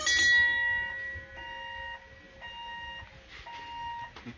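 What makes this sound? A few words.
train beeper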